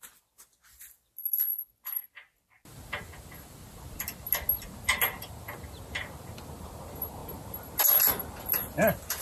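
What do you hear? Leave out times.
Scattered metallic clicks and clinks of steel hitch pins, pin chain and the wheel-kit tongue of a Priefert squeeze chute being worked by hand to set the hitch height.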